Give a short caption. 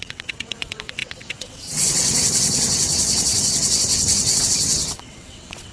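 Cicadas buzzing.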